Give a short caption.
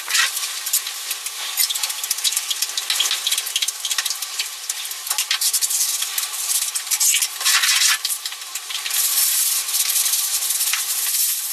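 Hand float rubbed over fresh sand-and-lime wall plaster, a gritty scraping.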